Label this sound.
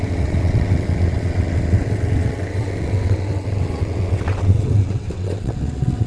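engine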